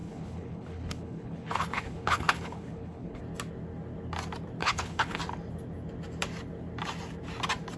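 Small cut-out paper pieces being picked up and set down on a cardboard board, heard as a handful of faint, brief rustles and taps over a steady low hum.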